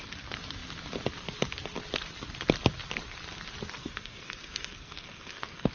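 Steady rain falling into shallow puddles and onto wet leaves: an even hiss with many separate drops plinking close by, a few louder splashes about two and a half seconds in and again near the end.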